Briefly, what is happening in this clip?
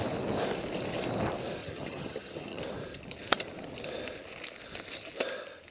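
Mountain bike descending a dirt trail at speed: wind rushing over the helmet microphone and tyre rumble.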